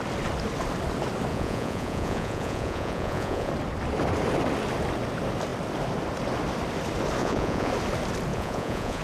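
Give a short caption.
Surf washing against the rocks of a jetty, with wind rushing on the microphone.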